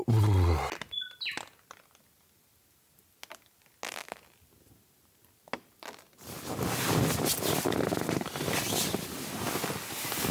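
Rustling and scuffing as leather hiking boots are pulled on by hand while sitting on a forest floor, starting about six and a half seconds in. Before that, a short low hum of a man's voice about half a second in, then a few small clicks.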